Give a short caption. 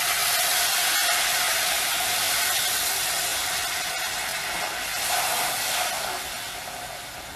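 About a quarter cup of water hitting a hot wok of caramelized sugar, butter and date paste.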